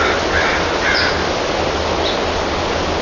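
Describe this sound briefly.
Wind rushing over the microphone outdoors, a steady noise with a low rumble throughout.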